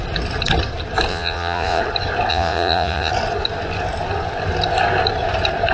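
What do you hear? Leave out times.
Riding a bicycle: wind rumbling on the microphone over steady tyre noise, with the bike's drivetrain ticking and rattling throughout.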